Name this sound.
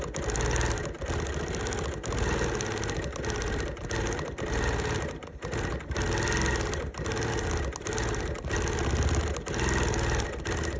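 sewing machine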